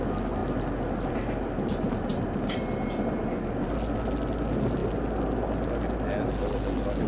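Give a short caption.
A car cruising on a freeway, heard from inside the cabin: steady road, tyre and engine noise with a low hum.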